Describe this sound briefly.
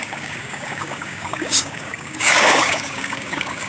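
A crowd of hybrid pangas catfish thrashing and splashing at the surface of a pond.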